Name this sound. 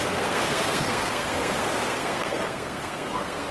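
ocean waves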